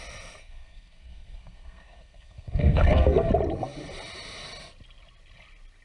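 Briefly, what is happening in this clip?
A scuba diver breathing through a regulator underwater.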